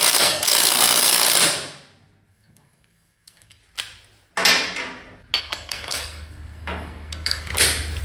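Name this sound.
air tool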